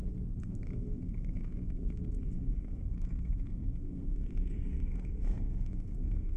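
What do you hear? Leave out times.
Inside a car driving on a snow-packed road: a steady low rumble of engine and tyres, with a few sharp knocks.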